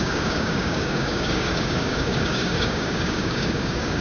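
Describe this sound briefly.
Heavy downpour of rain falling steadily.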